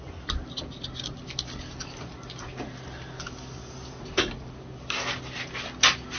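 Fillet knife cutting into a walleye on a plastic cutting board: scattered scrapes and clicks, with a sharper knock about four seconds in and another near the end.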